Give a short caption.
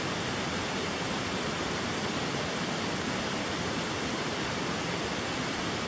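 Steady rush of a fast mountain river.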